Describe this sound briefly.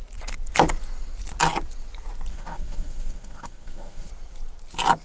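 Knife cutting through the base of a plucked chicken's neck on a cutting board: scattered clicks, scrapes and knocks from the blade, about half a dozen.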